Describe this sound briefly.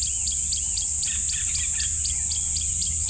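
A dense chorus of crickets making a steady, high-pitched trill throughout.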